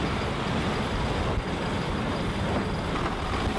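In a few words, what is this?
sailboat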